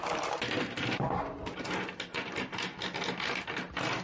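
Plastic Pentel gel pens clicking and clattering against one another and the tabletop as they are set down and arranged in rows, a quick, uneven run of small knocks.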